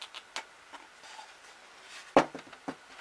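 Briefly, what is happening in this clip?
A wooden beehive frame with wax foundation being handled on a workbench.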